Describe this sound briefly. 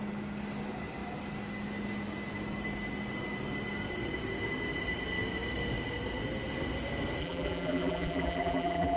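Southeastern electric multiple-unit train running through the station.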